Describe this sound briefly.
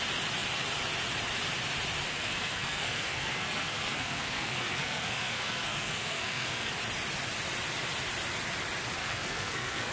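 Storm wind and heavy rain in a steady rushing roar.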